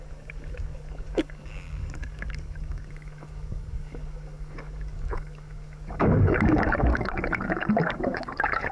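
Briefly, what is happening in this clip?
Underwater sound of a boat's engine carried through the water as a steady low hum, with a few faint clicks.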